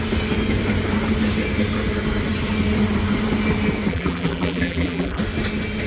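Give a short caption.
Freight cars rolling past close by: steel wheels running on the rail with a steady rumble and a rapid clatter over the joints, and high wheel squeal coming and going at times.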